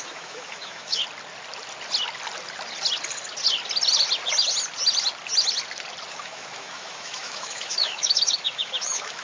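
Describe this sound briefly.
Steady rush of running water.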